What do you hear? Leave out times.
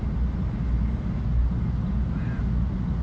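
Steady low rumble of a JR West Shinkansen high-speed train running at speed, heard from inside the passenger cabin.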